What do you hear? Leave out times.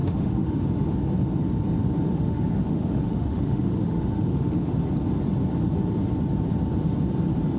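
Boeing 757-200 cabin noise during the landing: a steady, loud roar of engines and airflow.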